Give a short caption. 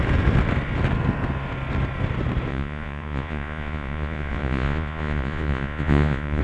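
Motorcycle engine running while riding, its note rising and falling with the throttle, under wind buffeting the microphone. There are a few sharp thuds along the way.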